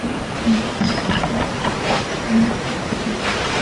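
Handling noise as the camera is taken in hand and moved: a sharp click about a second in, then a few fainter clicks and soft rustles over low room tone.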